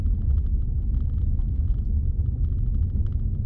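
A car driving slowly, heard from inside the cabin: a steady low rumble of engine and tyres on the road, with faint light clicks.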